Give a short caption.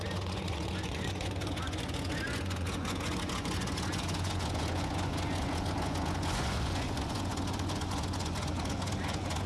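Drag-racing Camaro's engine revving up on the starting line.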